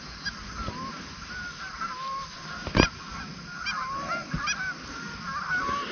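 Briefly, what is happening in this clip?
A flock of geese honking faintly, many short calls overlapping throughout.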